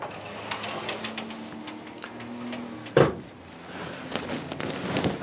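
A sliding mirrored closet door runs on its track and bumps shut with one sharp knock about two and a half seconds in. Small clicks and rustling follow as the bed's mattress platform is lifted.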